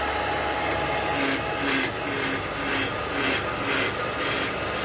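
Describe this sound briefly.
Hand-held turning tool cutting into a spinning wooden blank on a wood lathe, giving a steady scraping rasp over the running machine.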